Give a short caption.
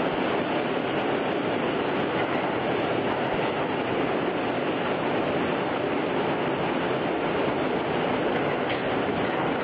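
Steady, loud running noise of an R160A-2 subway car between stations, heard from inside the car: a constant rumble of wheels on rail.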